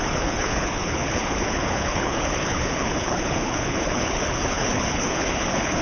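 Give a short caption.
Ocean surf breaking along a sandy beach, heard as a continuous, even rush of waves with no single crash standing out.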